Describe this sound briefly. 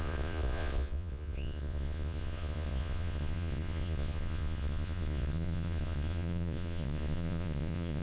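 Tractor engine running steadily, heard from inside the cab.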